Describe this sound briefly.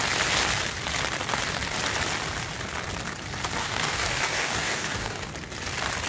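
Wind and rain beating on a small Vango tent's fabric, heard from inside the tent.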